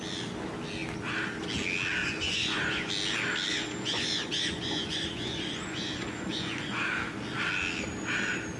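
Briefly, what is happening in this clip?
Birds calling around a harbour: repeated harsh, caw-like calls throughout.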